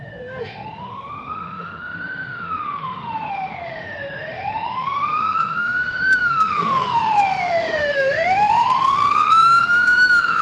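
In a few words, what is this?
siren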